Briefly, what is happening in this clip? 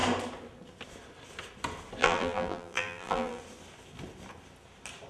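Wooden director's chair knocking and clattering as it is moved and set down on the floor.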